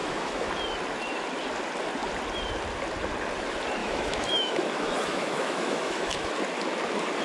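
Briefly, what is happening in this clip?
River water flowing steadily, a constant rushing noise, with a few faint short high chirps scattered through it.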